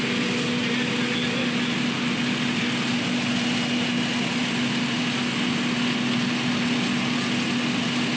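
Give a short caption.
Fire apparatus engine running steadily over a rushing roadway noise.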